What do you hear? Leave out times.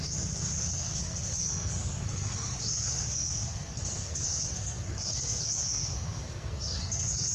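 Birds chirping.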